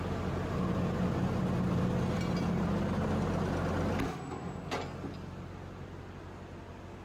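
Hydraulic press power unit running with a steady electric hum that grows louder for a few seconds. About four seconds in there is a sharp click, and the running sound drops to a quieter hum, with a second click a moment later.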